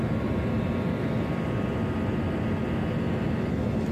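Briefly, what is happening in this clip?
Steady cabin noise of a jet airliner climbing after takeoff, heard inside the cabin by the wing: the continuous din of the turbofan engines and airflow, with faint steady whining tones over it.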